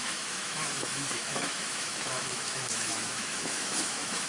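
Steady hiss of rain falling on forest leaves, with a few sharp ticks of single drops scattered through it.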